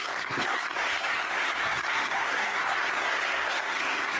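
Audience applauding: dense, steady clapping that breaks out all at once.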